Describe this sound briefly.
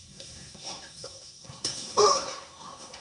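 Yellow rubber chicken toy squawking in short bursts as a dog bites and squeezes it.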